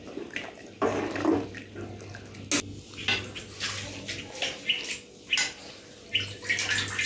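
Metal spoon stirring rice into watery gravy in an aluminium pot: irregular sloshing strokes with scrapes and clicks against the pot.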